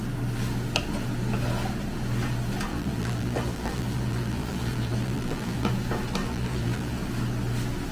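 Wooden spatula stirring chicken and vegetables in a nonstick wok, giving scattered light clicks and scrapes against the pan, over a steady low hum.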